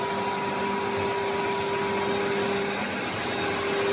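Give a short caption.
Steady hum and whir of running production-line machinery, with a few held tones that drop out and return a couple of times.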